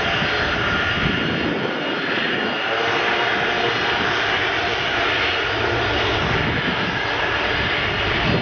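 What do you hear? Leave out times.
Airbus A330-243F freighter's Rolls-Royce Trent 700 jet engines at taxi power, a steady, continuous whine and rush with a fluctuating low rumble beneath.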